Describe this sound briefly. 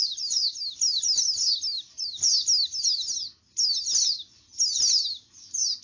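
A large caged flock of white-eyes (pleci) calling and twittering all together: a dense, unbroken stream of high-pitched chirps and trills, with light clicks of birds hopping and fluttering on the perches.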